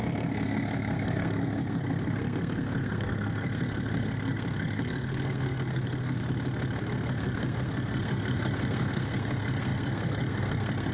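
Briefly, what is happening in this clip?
A pickup truck engine running steadily, its pitch shifting up and down several times.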